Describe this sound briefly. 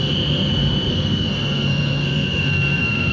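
Tu-154 airliner's rear-mounted jet engines heard from inside the cabin: a steady rumble with a high whine.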